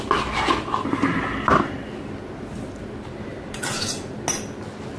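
A metal utensil scraping and tapping inside a plastic tub of crème fraîche, with a single sharp clink about two seconds in. Then short scrapes and clinks of a metal spoon and fork against a ceramic bowl as pasta is tossed.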